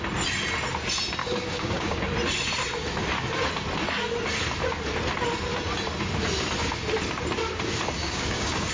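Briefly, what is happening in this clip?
Loaded CSX covered hopper cars of a grain train rolling past, their wheels clattering steadily over the rail joints.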